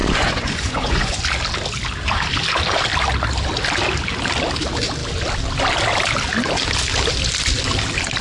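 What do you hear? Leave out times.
Muddy paddy water sloshing and splashing as a person wades and drags a woven bamboo scoop basket through it, with a few sharper splashes along the way.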